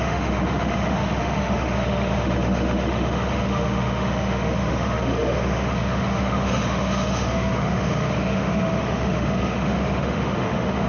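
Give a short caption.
Norfolk Southern diesel-electric freight locomotives, an EMD SD70ACe and a GE Dash 9, running under power as the train starts to move, with a steady low engine drone.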